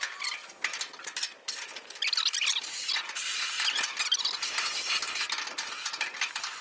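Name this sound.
hand tools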